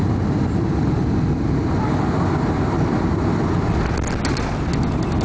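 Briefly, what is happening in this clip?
Jet airliner rolling on the runway after landing, heard from inside the cabin: a loud, steady low rumble of engines and wheels.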